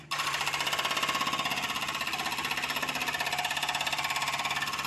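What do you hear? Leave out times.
Hydraulic breaker on a Cat 305.5E2 mini excavator hammering rock in bursts.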